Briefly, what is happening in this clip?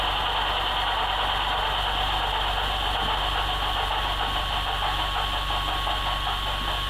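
OO-gauge model train running on the layout: a small electric motor's whirr with a fast run of mechanical clicking from the wheels and drive.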